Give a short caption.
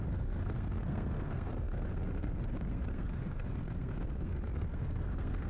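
Steady, loud rush of wind and road noise from a sport motorcycle cruising at speed, with the engine's note buried in it.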